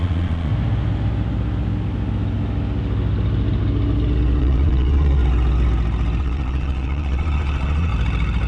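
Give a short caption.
Mercedes-AMG GT R's twin-turbo V8 through an aftermarket Fi Exhaust, idling and running at low revs with a deep, steady note.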